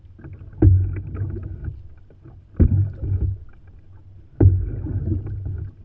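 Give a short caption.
Paddle strokes from an open canoe.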